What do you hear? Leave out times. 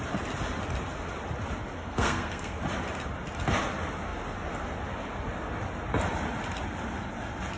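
Loaded flat wagons of a freight train rolling slowly past: a steady rolling rumble.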